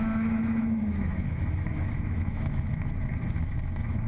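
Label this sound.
car engine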